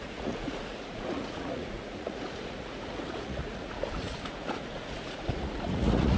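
Steady outdoor rush of wind and water with faint distant voices. About six seconds in, wind starts buffeting the microphone in loud low rumbles.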